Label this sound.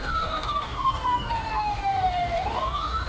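siren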